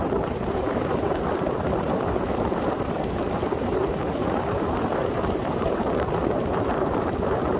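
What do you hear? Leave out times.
Sea Ray motorboat under way at a steady speed: engine noise mixed with rushing water and wind buffeting the microphone, unchanging throughout.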